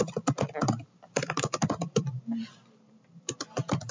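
Typing on a computer keyboard: quick runs of keystrokes in bursts, with a pause of about a second in the second half before the typing starts again.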